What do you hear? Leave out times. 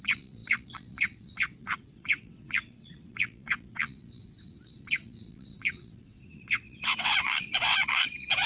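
Jungle bush quail calling.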